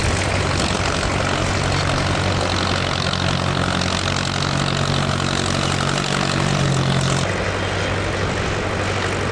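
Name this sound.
tractor engine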